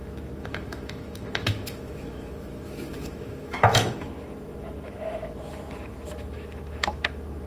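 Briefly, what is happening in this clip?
Scattered small clicks and taps.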